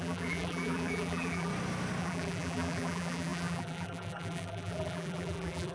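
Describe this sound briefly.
Cabin sound of a LiAZ 6213.20 articulated city bus under way: the engine and drivetrain run steadily under road noise.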